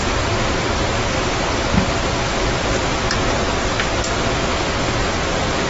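A few faint, sharp clicks from the relays of an Eternity Force Line voltage stabilizer, coming in the second half over a steady low hiss. The stabilizer is faulty and is not putting out its proper 110 volts.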